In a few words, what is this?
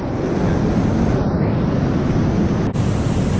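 river rapids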